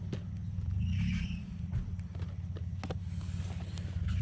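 Low rumbling noise that swells twice, each time with a hiss rising alongside it, and two light taps as cardboard ornament boxes are picked up and set down.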